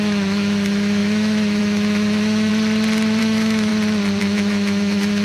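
ETFD2 flying-disc multicopter's electric motors and propellers humming in flight, a steady whine that rises slightly in pitch about a second in and drops back about three and a half seconds in.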